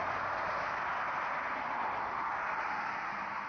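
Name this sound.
jet airliner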